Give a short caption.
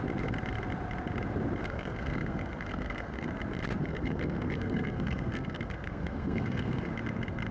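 Wind buffeting and rattling from a handlebar-mounted camera on a bicycle riding along a paved road, with scattered knocks from bumps.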